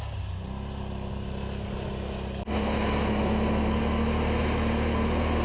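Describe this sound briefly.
ATV engine running at a steady speed under way, a continuous drone.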